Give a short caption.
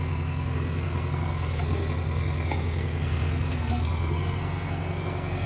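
Diesel engines of a backhoe loader and tractors running steadily, with scattered knocks through the first two-thirds.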